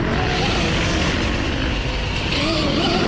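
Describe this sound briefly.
Electric dirt bike ridden on a trail: the QS138 brushless hub-style motor with gear reduction whines, its pitch rising and falling quickly with the throttle, over a loud steady rush of wind and trail noise.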